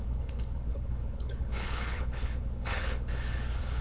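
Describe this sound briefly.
Sharpie marker drawing on paper: light ticks of the tip.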